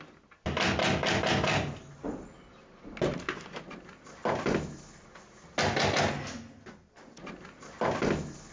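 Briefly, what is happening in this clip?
A long string of separate knocks and clatters from gear being handled: a plastic crate and its contents shuffled, and hard-shell forestry helmets bumped against a wooden plank wall as they are hung on hooks.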